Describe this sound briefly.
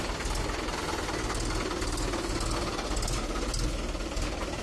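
Mahindra 475 DI tractor's diesel engine running with a steady knocking clatter in a regular beat.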